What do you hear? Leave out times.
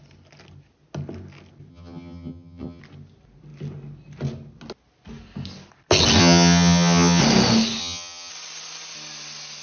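Workshop handling sounds.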